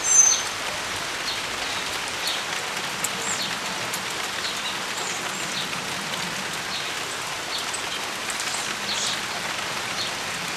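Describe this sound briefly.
Steady rain falling, with scattered short bird chirps over it.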